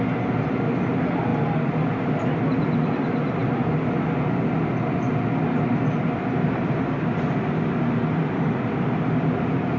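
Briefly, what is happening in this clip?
DART light rail train humming steadily.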